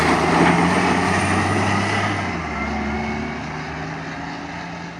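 Caterpillar 730 articulated dump truck's diesel engine pulling under load as the truck drives away over gravel, fading steadily. The low engine note shifts about halfway through as the truck starts up the stockpile.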